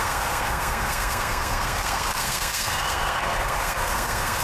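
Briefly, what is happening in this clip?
Steady background noise with a few sharp light clicks or taps.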